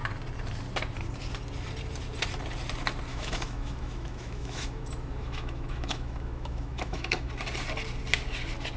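Paper banknotes being handled and counted by hand: crisp rustling and flicking of the bills, with scattered small clicks and taps, over a steady low hum.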